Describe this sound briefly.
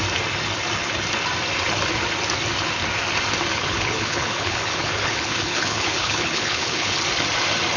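Chicken pieces sizzling steadily in a hot frying pan while they are basted with sauce.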